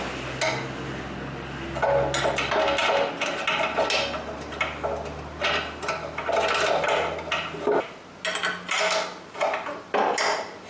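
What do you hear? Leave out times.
Metal clanks, knocks and scrapes as a metal motorcycle skid plate is lifted into place under the engine and lined up with its mounting bolts.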